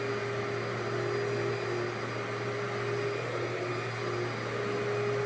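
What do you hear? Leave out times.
Commercial upright vacuum cleaner running steadily on carpet, its motor giving a constant drone with a steady pitch.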